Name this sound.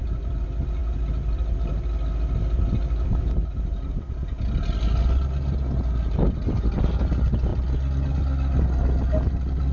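jeep engine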